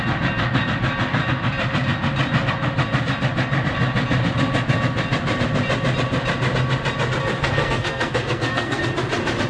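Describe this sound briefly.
Union Pacific 3985, a 4-6-6-4 Challenger articulated steam locomotive, working hard as it accelerates, with fast, closely spaced exhaust beats.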